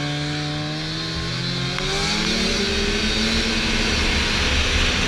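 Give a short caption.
Snowmobile engine running while riding, its pitch rising and falling with the throttle.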